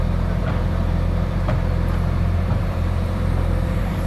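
Beiben 8x8 crane truck's diesel engine running steadily while its truck-mounted hydraulic crane holds and moves a load, with three light clicks about a second apart.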